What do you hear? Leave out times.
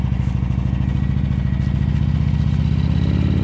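Harley-Davidson Sportster 883's air-cooled V-twin engine running steadily while the motorcycle cruises on the open road, heard from on board.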